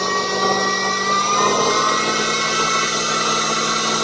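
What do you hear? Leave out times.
Ankarsrum N24 stand mixer running at its full speed of about 130 rpm: a steady motor whine with several tones.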